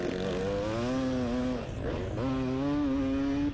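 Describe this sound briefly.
KTM 250 SX two-stroke motocross engine racing, revving up and dropping again and again as the rider works the throttle and gears over the track.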